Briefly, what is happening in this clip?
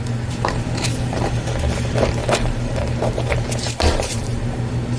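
Drinks being made at a shop counter: liquid poured into cups.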